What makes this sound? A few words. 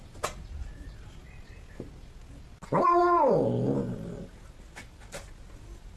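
cat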